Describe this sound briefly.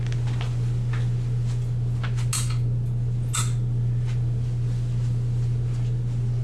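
Wall light switches clicking off.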